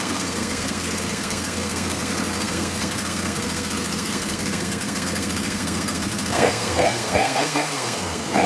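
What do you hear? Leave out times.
Poulan Pro 40cc two-stroke chainsaw engine running steadily.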